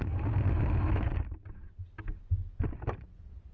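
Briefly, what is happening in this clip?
Radio-controlled car's motor and wheels running, picked up by a camera mounted on the car as it drives across the floor.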